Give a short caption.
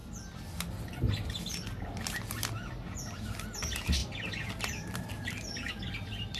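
Plastic candy wrappers crinkling and tearing as chocolate bars are unwrapped by hand, with a few sharp snaps. Birds chirp in the background over a steady low hum.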